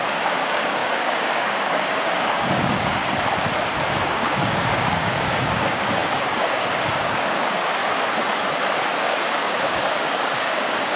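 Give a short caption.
Rapids of a rain-swollen mountain river rushing over stones: a steady, loud hiss of white water.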